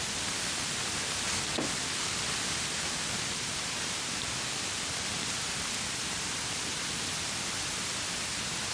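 Steady hiss of room noise in a small hall, with one sharp knock about one and a half seconds in.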